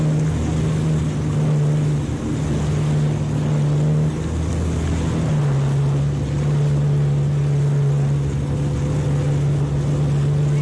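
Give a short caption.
Jet ski engine running steadily at speed.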